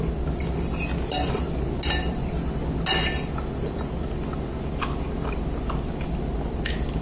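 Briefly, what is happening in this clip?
Metal fork clinking and scraping against a glass plate as food is scooped up.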